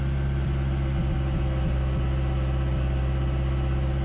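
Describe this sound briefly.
Freshly rebuilt turbocharged Ford Zetec four-cylinder engine idling steadily.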